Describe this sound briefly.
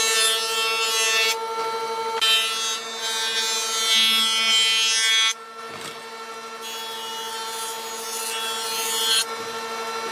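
Combination jointer-planer running with a steady whine, its cutterhead planing pallet-wood boards in repeated passes, each pass a burst of cutting noise over the hum.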